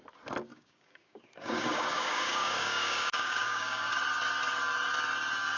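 Jigsaw with a narrow blade starting up about two seconds in, after a few brief knocks, and then running steadily as it cuts through a wooden panel.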